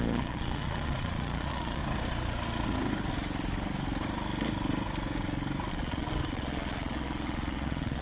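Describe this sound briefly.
Dirt bike engine running under way on a rough trail, its revs rising and falling, with a few short knocks over the ground.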